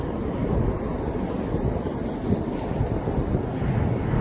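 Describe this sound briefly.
City street traffic.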